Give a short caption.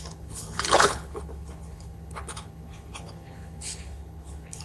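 Thin plastic water bottle crinkling and crackling in the hands as its screw cap is twisted open.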